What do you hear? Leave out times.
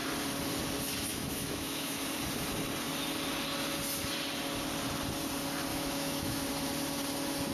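Bar forging machine running.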